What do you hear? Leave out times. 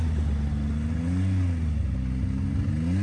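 Snowmobile engine running under way, heard from on the sled.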